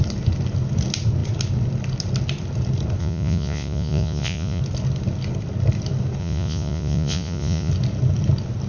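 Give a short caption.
Wood logs burning in a fireplace: a steady low rush of flame with scattered, irregular crackles and pops.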